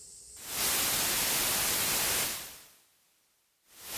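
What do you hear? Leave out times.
Television static hiss.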